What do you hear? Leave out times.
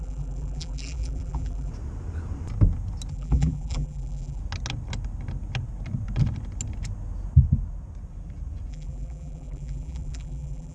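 Small sharp metallic clicks from a hand hydraulic lug crimper being pumped to crimp a 4-gauge lug onto a red charging cable.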